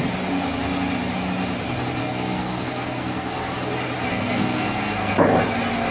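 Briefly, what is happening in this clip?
Band sawmill machinery running steadily between cuts, a level mechanical hum.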